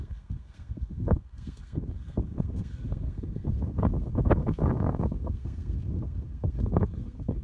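Wind buffeting a phone's microphone in a dense low rumble, with handling knocks and rustle as the phone swings about.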